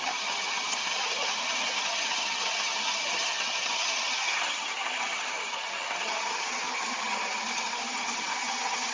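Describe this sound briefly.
Log band saw running steadily, its blade cutting lengthwise through a large log to saw off a slab.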